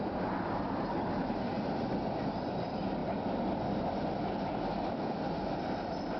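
Freight cars rolling slowly through a rail yard: a steady rumble of steel wheels on rail, with faint high wheel squeals near the end.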